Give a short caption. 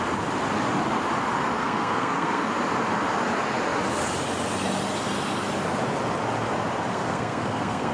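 Steady, loud rush of freeway traffic from Interstate 405: an even wash of tyre and engine noise with no single vehicle standing out.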